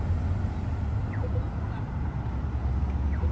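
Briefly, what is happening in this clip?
City street traffic: a steady low rumble of passing road vehicles.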